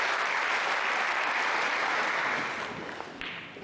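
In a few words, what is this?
audience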